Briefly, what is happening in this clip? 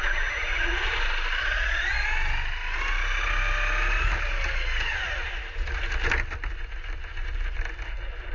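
Traxxas E-Revo electric RC truck's motor and drivetrain whining, the pitch rising and falling as it speeds up and slows, over rumbling tyre and wind noise.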